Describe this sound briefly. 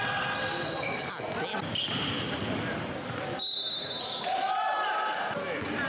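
Basketball bouncing on a hardwood gym floor during a game, with players' voices calling out, echoing in a large hall.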